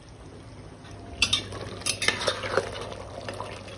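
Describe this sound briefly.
A spatula stirring and scraping thick mutton curry in a hard-anodised pot.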